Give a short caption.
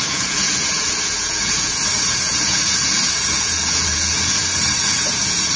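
Cold water and compressed air rushing out of an open bathroom-sink faucet into a ceramic basin: a steady hiss that starts suddenly as the tap opens. A compressor on the cold line is blowing the pipes dry for winter.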